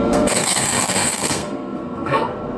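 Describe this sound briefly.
Clanks and knocks of steel parts being handled on a welding frame.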